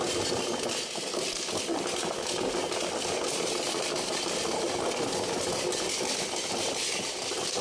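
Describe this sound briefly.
Homemade cardboard toy washing machine running with heavy objects loaded inside: a loud, continuous rattling and clattering as the box shakes.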